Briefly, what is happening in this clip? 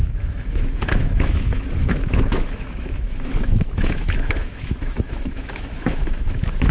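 Norco Range 29 mountain bike riding down a dirt and leaf-litter singletrack: a steady low rumble of tyres and wind on the camera microphone, broken by frequent short rattles and knocks of the chain and frame over bumps and roots.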